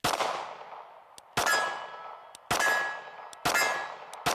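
Glock 48 9mm pistol fired five times, about one shot a second, each shot followed by the ringing of steel plate targets being hit.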